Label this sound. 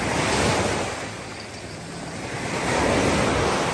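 surf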